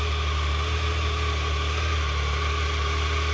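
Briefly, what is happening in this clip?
Triumph Tiger Sport 1050's three-cylinder engine idling steadily.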